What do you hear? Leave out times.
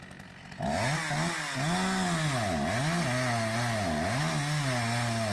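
Petrol chainsaw cutting through a log.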